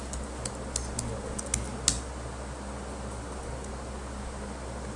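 Computer keyboard keystrokes, a quick scatter of sharp clicks over about the first two seconds as the command is finished and entered. Under and after them runs a steady low electrical hum with fan-like noise.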